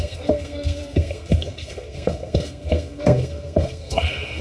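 Wooden spoon stirring a thick flour-and-stock mixture in a stainless steel pan. It knocks irregularly against the pan, two or three times a second, and some knocks ring briefly.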